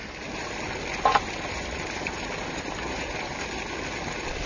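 Water sloshing in a steel bowl as raw chicken feet are washed by hand, over a steady rushing noise; a short tap about a second in and a louder rush near the end.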